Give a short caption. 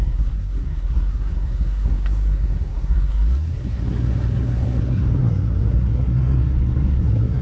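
1957 Chevrolet Bel Air's 350 V8 with headers and dual exhaust, heard from inside the cabin as the car pulls onto the road. It runs low and steady.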